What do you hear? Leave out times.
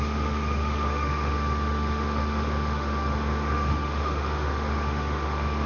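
Concrete boom pump truck running during a pour: a steady heavy diesel engine drone with a constant high-pitched whine over it.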